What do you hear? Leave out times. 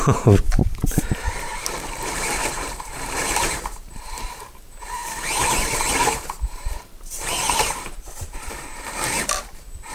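Axial SCX24 micro RC crawler climbing a steep foam rock chute: its small electric motor and gears whir in short bursts of throttle, with tires scraping and crunching on the rock.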